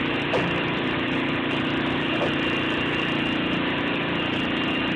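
Electric core drill mounted on a rig base, running steadily while its core bit cuts a 2-inch hole through a wall: an even motor hum with a faint high whine over it. There is a light knock about half a second in.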